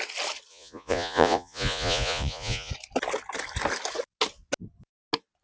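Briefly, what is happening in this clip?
Wooden stick pounding and mashing watermelon pieces in a plastic tub of water, with repeated splashing and sloshing.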